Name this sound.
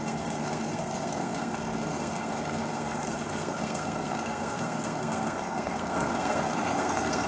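blender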